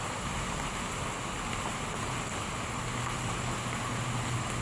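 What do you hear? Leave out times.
Steady outdoor background hiss.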